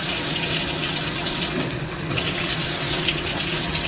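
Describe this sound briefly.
Kitchen faucet running steadily into the sink.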